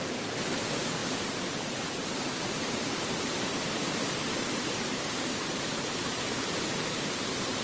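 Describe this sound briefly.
Spring-fed river water rushing over boulders in white-water cascades, a loud, steady, even rush of water.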